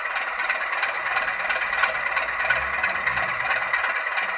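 DCC sound decoder in an N gauge Farish class 37 'Slug' model playing a diesel engine sound through the loco's small speaker, running steadily.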